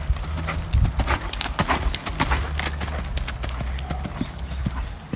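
Hooves of an Oldenburg mare striking arena sand in a quick, uneven run of sharp thuds. The strikes are loudest and closest together a second or two in, as she passes close, and thin out as she moves away.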